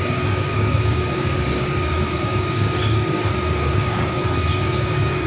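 Steady low room hum with a faint steady whine, and a few faint light ticks as a stepper-motor cable and its small plastic connector are handled at the control board.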